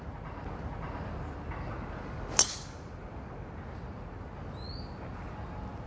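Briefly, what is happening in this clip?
Golf driver striking a ball off the tee.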